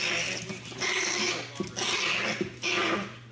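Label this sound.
dog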